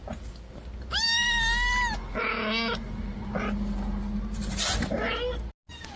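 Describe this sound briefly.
Kitten meowing.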